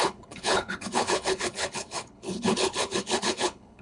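Fresh coconut meat rubbed by hand against a metal box grater: a fast run of short rasping strokes, several a second, that stops shortly before the end.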